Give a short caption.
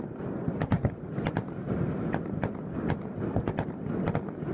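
Fireworks display: aerial shells bursting in quick, irregular succession.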